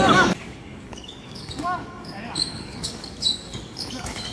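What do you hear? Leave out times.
A basketball bouncing and slapping on an outdoor concrete court during a game, in sharp irregular strikes, with players shouting to each other.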